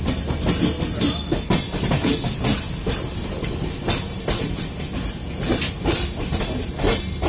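Indian Railways passenger train running, heard from an open coach doorway: a steady low rumble with many irregular sharp clanks and clicks of the wheels over the rail joints.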